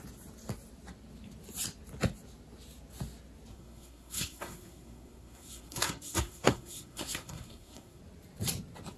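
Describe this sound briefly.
Tarot cards being dealt one at a time onto a cloth-covered table: quiet, irregularly spaced soft taps and slides of card on cloth and card.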